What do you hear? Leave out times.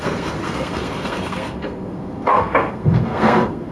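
Blacksmith's hammer striking a hot twisted steel basket handle on an anvil.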